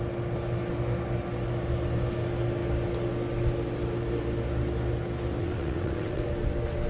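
Steady machine hum with a few constant tones, like a motor running, and a few faint clicks and rustles near the end.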